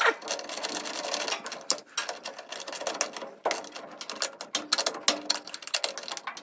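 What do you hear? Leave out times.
Clicks, knocks and rattles of a screwdriver and metal seat-frame parts being worked on a mini excavator's operator seat, with bursts of short, high squeaks that rise and fall in pitch.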